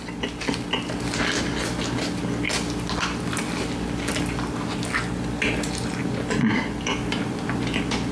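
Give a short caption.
Close-up mukbang eating sounds: a person chewing a stuffed flatbread, with many short wet mouth clicks and smacks and a few louder rustling bursts as the bread is torn. A steady low hum runs underneath.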